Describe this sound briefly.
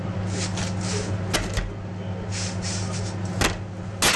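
Freshly baked bread loaves being set down and handled on a wire cooling rack: several sharp knocks and taps.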